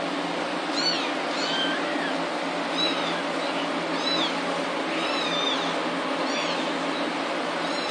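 Very young kittens, 18 days old, mewing: about eight short, high-pitched squeaky mews that rise and fall in pitch, coming every second or so, over a steady background hiss.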